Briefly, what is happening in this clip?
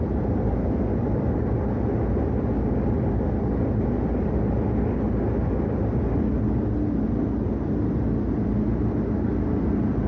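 Steady low rumble running without a break.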